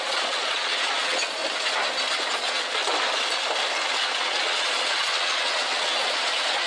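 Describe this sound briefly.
Zato Blue Devil twin-shaft shear shredder tearing scrap steel, with a continuous loud metallic clatter and clinking as the shredded pieces pour out onto the pile, and a few heavier knocks.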